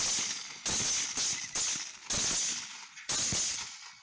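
Rifle shots fired in quick succession, seven sharp cracks in about four seconds at uneven spacing, each with a ringing echo. The last shot rings on longest.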